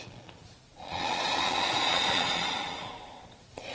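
A person's long, soft breath, lasting about two seconds from about a second in; otherwise near silence.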